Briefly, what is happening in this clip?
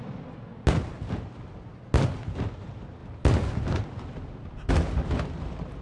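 Aerial fireworks shells bursting overhead.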